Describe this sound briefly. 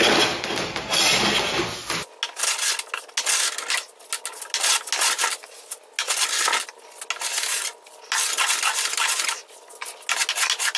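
A hand bench plane shaving a red oak panel in a series of short, rasping strokes.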